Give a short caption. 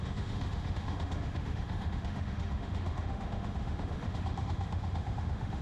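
Vintage tractor engine idling steadily close by, with an even, rapid beat.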